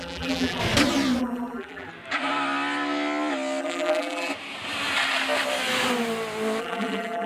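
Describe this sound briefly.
Race car engines on a hillclimb, revved hard in repeated climbs in pitch that fall back sharply at each gearchange or lift for a corner, as several cars in turn accelerate up the course.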